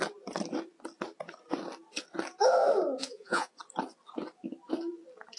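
Close-miked chewing and crunching of a mouthful of frozen ice with green topping: many short, sharp crunches. There is a short, louder sound around the middle.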